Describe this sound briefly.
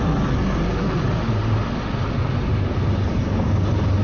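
Helicopter hovering low over the sea: loud, steady rotor and engine noise with a thin high whine above it, unchanging throughout.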